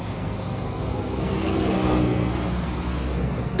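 Honda Civic's 1.8-litre i-VTEC four-cylinder engine idling steadily with the bonnet open. A single loud thud near the end is the bonnet being shut.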